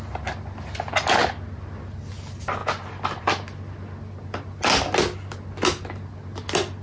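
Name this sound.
drill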